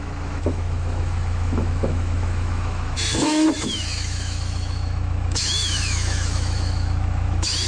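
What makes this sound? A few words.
impact driver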